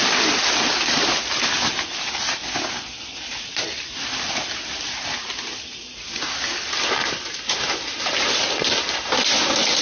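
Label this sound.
chopping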